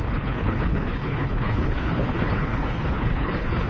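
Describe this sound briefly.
Motorcycle being ridden: its engine running under a steady rush of road and wind noise, with heavy trucks close by on the road.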